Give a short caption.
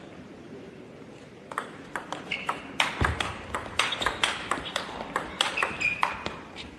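Two table tennis rallies: a plastic ball clicking off rackets and bouncing on the table in quick strokes.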